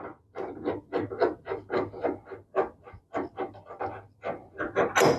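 Drill chuck sleeve being turned by hand to close the jaws on a half-inch drill bit: a quick run of short metal-on-metal strokes, about four a second, the loudest near the end.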